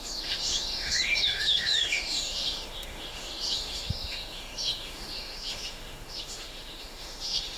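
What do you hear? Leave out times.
Caged woodlark singing.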